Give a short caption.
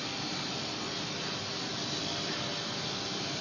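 CNC wood-turning lathe running as it turns a wooden baluster against a rotating bristle polishing brush: a steady mechanical whir and hiss with no breaks.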